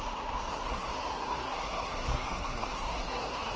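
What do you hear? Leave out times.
Steady rush of running water from the inflows pouring into round fish-hatchery rearing tanks.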